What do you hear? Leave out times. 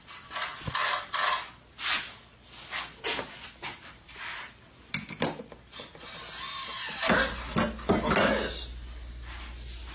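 Workshop handling noises.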